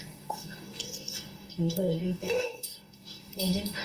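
Kitchen utensils clinking and knocking against a plastic tub, with one sharp knock about two and a half seconds in.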